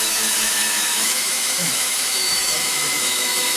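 Cordless drill spinning up about a third of half a second in, then running at a steady speed with a constant whine, its bit pressed into the wooden roof framing.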